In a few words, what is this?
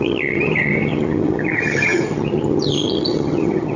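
drill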